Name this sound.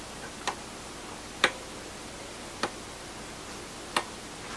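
rotary switch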